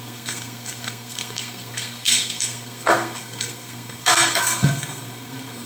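Clicks and light knocks from a fishing pole being handled, a few sharp ones from about two seconds in and a dull thud near the end, over a steady low hum.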